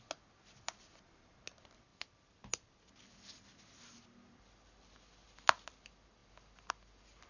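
Metal press-stud snaps on a 1/3-scale doll's cotton blouse clicking as they are pressed shut: about nine sharp, single clicks at irregular intervals, the loudest about five and a half seconds in.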